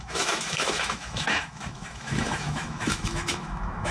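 Squirrel making a few short, sharp calls, the loudest about one and a half seconds in.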